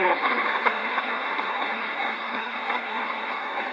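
CB radio receiver hissing with steady static between transmissions, heard through the radio's speaker. A short low tone sounds right at the start as the last transmission drops, and there is a faint click near the end.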